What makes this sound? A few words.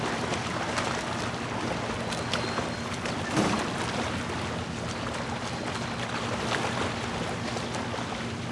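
ambience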